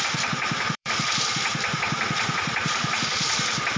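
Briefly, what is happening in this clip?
Large bandsaw running with a steady, rapidly pulsing drone while ripping a wooden board.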